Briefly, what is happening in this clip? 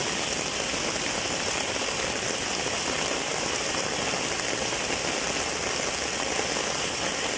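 Heavy rain pouring steadily, an even, unbroken hiss of downpour on the road, leaves and roofs.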